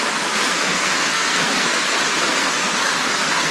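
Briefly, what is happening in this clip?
A small river running steadily: an even rush of flowing water.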